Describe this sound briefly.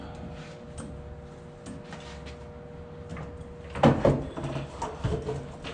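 Scattered knocks, clunks and rattles from an overhead rope-and-pulley boat lift as its lines and hook are handled.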